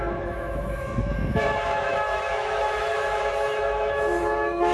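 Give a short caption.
Air horn of a Canadian National diesel-electric freight locomotive (SD60 CN 5419 leading) sounding the grade-crossing signal: long, long, short, long.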